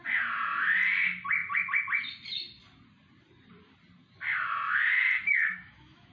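Caged poksay rowo, a laughingthrush, giving two loud, harsh calls a few seconds apart. The first ends in a quick run of about five short notes.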